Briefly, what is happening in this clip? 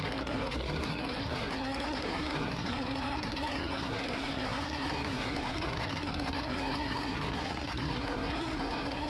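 MV Agusta motorcycle engine running at high speed, with heavy wind noise on the microphone.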